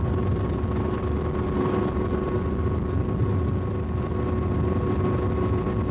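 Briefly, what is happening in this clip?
Steady helicopter engine drone heard from inside the cabin, with a constant whine over it.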